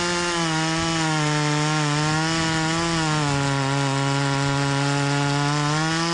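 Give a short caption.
Stihl 046 Magnum two-stroke chainsaw cutting through a Sitka spruce log at full throttle, its engine pitch sagging and recovering as the chain bites.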